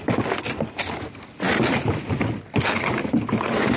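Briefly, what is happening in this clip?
Dry grass, twigs and cardboard rustling and crackling as they are trampled and handled, with irregular crunches and knocks from scrap being moved.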